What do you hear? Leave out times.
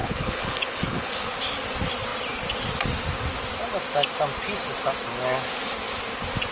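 Honey bees buzzing in a steady hum around open hives. A few short knocks and taps are scattered through it.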